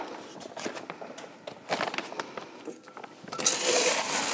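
Light rustling and clicks of plastic bags being handled, then about three and a half seconds in a louder rush of dry green coffee beans being scooped from a plastic GrainPro liner with a metal bowl, the plastic crinkling along with the beans.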